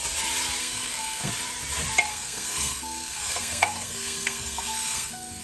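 Raw beef chunks sizzling in hot oil with browned garlic and onion in an aluminium pressure-cooker pot as the meat starts to sear. A spatula stirs them, with two sharp taps about one and a half and three and a half seconds in.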